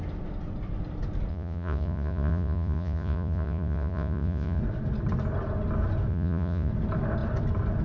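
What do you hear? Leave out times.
Belt-driven Drummond lathe running at a reduced speed while a hand-ground square-threading tool cuts an internal thread in a bronze nut: a steady mechanical hum with a held tone over a low rumble.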